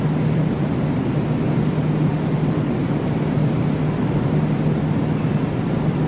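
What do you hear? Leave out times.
Kintetsu 2610-series electric train standing at the platform, its onboard equipment running with a steady hum and a low drone.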